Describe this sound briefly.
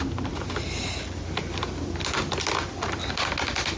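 Plastic packaging being handled: a run of light clicks and crackles as a clear plastic cover is worked off a black plastic tray.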